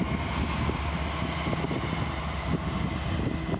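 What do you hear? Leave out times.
Double-stack container train rolling past on the rails, with a few sharp clicks from the wheels.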